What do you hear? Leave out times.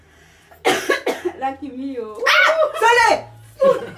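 Several people laughing and shrieking in bursts, with no words.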